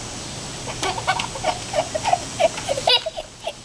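A small child's wordless voice: a string of short, wavering, high-pitched whines and cries starting about a second in, over a steady low background hum.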